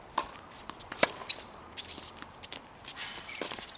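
Tennis ball struck by rackets and bouncing on a hard court during a doubles rally: a string of sharp pops, the loudest a little over a second in, with shoes scuffing on the court.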